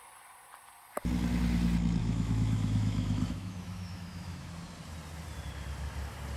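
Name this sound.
truck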